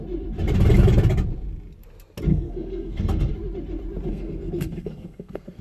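1973 GMC C10 engine cranked over by the starter from a cold start with no choke, its exhaust open at the manifolds. There is a brief louder burst about half a second in, and after a short dip near the middle the cranking goes on in an even rhythm.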